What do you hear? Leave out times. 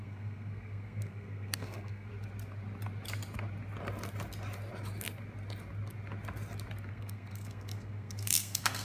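Clear plastic shrink-wrap being torn and peeled off a cardboard product box, crinkling and crackling.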